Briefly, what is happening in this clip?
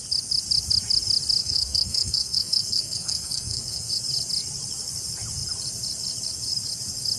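A high-pitched chorus of night insects chirping in fast, even pulses.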